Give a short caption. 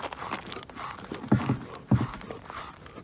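Snow crunching faintly and irregularly under a man doing push-ups, with scattered small clicks and a faint steady tone underneath.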